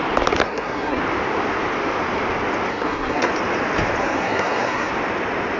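Steady, even rushing outdoor noise, like wind or distant running water, with a quick cluster of sharp clicks about half a second in and another single click a few seconds later.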